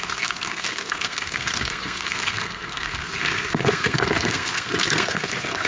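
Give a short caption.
Wire-mesh keepnet full of live fish rattling and crinkling as it is carried and tipped over a plastic bucket, a dense crackle of small clicks from the mesh and the flopping fish.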